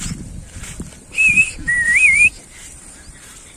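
Two short whistled notes that waver in pitch, about a second in; the second is longer, starts lower and rises at its end. Faint high chirps sound in the background.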